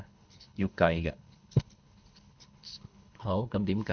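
Whiteboard marker writing on paper in short strokes, between short stretches of a man speaking.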